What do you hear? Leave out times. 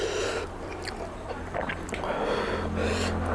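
Close-up mouth sounds of a person eating rice, curry and chicken by hand: wet chewing with many sharp lip-smacking clicks, and bites into a chicken leg.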